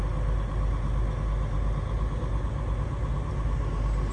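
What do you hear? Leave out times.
Semi-truck engine and road noise heard from inside the cab as the truck drives slowly.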